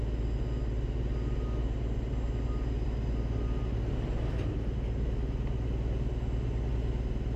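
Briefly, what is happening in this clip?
Peterbilt semi truck's diesel engine and tyres running at a steady road speed, a constant low drone.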